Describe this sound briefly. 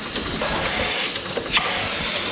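Lely robotic milker attaching its teat cups: the milking vacuum hisses steadily under scattered clicks and knocks from the arm and cups.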